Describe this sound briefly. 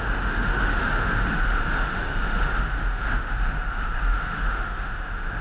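Steady rush of wind over the microphone mixed with the running noise of a moving vehicle on the road.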